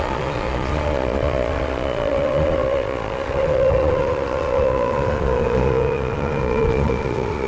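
Seibu 2000 series electric train heard from on board: its traction motor and gear whine falls slowly and steadily in pitch as the train slows, over the rumble of the wheels on the rails.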